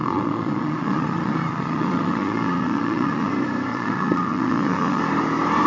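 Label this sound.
motorcycle engine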